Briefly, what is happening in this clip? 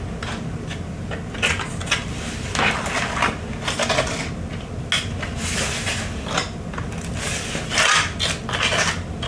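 Metal offset spatula scraping and tapping on a metal baking sheet while spreading melted chocolate: irregular short scrapes and clicks.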